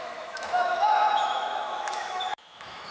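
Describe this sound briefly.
Basketball game play on a hardwood court in a large indoor gym: sneakers squeaking sharply and repeatedly on the floor as players cut and drive, with the ball bouncing.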